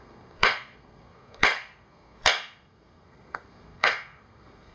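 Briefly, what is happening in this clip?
Wooden mallet striking a scrap wood block held against the wooden body of a Japanese chamfer plane, knocking the blade loose: about a dozen sharp wooden knocks at uneven intervals, the last a quick double knock.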